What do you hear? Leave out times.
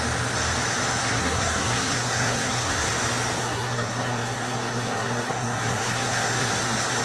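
Steady whir of a small fan moving air through a foil-wrapped 3-inch dryer duct.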